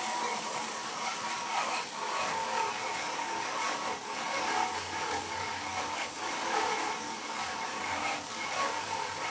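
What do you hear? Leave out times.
Meba 335DG metal-cutting band saw running: a steady machine hum and blade noise, with faint irregular ticks.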